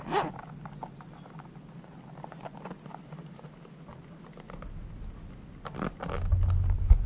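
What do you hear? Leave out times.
Zipper of a zip-around motorcycle phone holder case being pulled in several short strokes, with rubbing and handling noise from the case between them.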